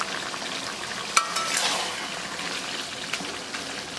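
Chicken pieces frying and sizzling in spiced ghee in a cooking pan, with small crackles throughout and one sharp knock with a brief ring about one and a half seconds in.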